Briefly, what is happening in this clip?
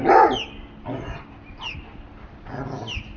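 Dog play barking: about a dozen short, sharp barks at irregular intervals, some coming in quick pairs.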